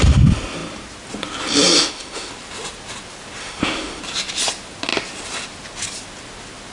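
Pokémon trading cards handled in the hands: soft rustles and a few light card slides and taps as the stack is shuffled. A short low thump comes right at the start.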